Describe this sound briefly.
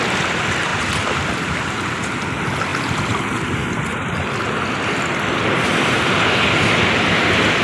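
Steady rush of a shallow river's flowing water, an even hiss with no distinct splashes.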